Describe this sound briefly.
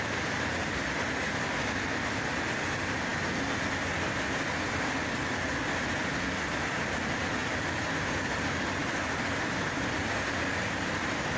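Paint spray booth ventilation running: a loud, steady rush of moving air.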